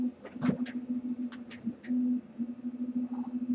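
A low steady hum that cuts out and comes back several times, with a few light clicks and knocks between about a half and one and a half seconds in, the loudest first, as a hand handles the power supplies on a plastic mounting plate.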